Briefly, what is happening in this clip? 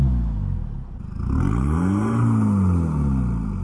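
Peugeot 206 2.0 HDi four-cylinder turbodiesel revved at a standstill through its exhaust-valve system.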